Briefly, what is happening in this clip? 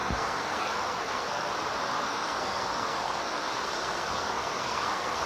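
The Cher in flood: fast-flowing floodwater rushing past the bank as a steady, even hiss.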